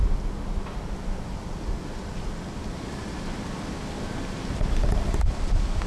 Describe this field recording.
Waiting in front of our hosts' house to get started on the day's tour, overlooking the bay.